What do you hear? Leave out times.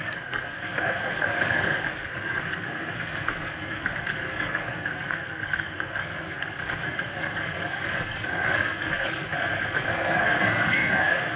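Windsurf board planing fast over choppy water: a continuous, fluctuating rush of water and wind on a mast-mounted camera, with a steady high hum running through it.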